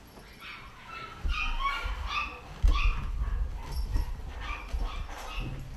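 Scottish Terrier puppies yipping and whimpering in a string of short, high-pitched calls as they play, over some low thumping.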